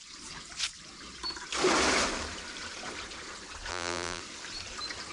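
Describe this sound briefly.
Water swishing and churning in the polycarbonate tank of a VOWVIT V-W3 water rowing machine as it is rowed, with louder surges.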